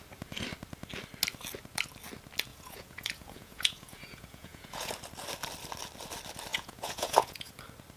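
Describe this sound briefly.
Close-miked chewing of crunchy Oh!Gamja potato snack sticks: irregular crisp crunches, heavier in a few denser runs of chewing.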